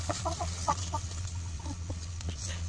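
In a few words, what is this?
chicken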